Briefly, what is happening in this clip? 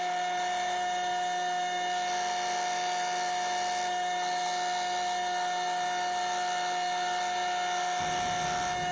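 Metal lathe running with a steady whine as it turns a brazed cast iron pulley, the braze being machined down.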